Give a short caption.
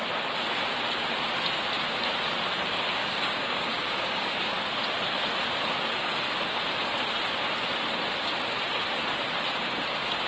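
Heavy rain falling steadily on a paved yard and garden leaves: a dense, even hiss of drops that is fairly loud.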